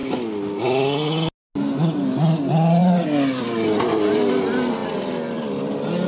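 King Motor X2 1/5-scale RC short-course truck's petrol two-stroke engine revving up and down as the truck is driven and jumped, its pitch rising and falling repeatedly. The sound drops out briefly about one and a half seconds in.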